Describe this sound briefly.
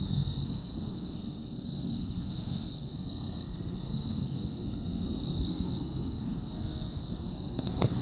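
Steady high-pitched chorus of crickets trilling.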